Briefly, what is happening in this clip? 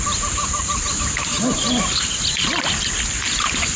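Birds calling over open wet fields.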